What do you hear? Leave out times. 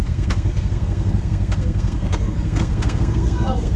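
Side-by-side UTV engine running steadily at low speed as the machine crawls over a rocky trail, with frequent knocks and clatter from the tyres and chassis working over rocks.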